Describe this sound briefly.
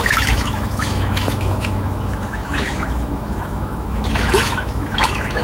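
Pool water splashing and lapping softly as a person swims through it, in irregular strokes over a steady low hum.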